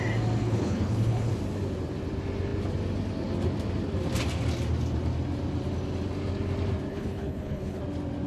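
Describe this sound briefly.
Cabin sound of a Scania OmniCity bus under way: a steady low engine rumble with a whine that rises and falls repeatedly as the bus speeds up and slows down, plus scattered clicks and rattles.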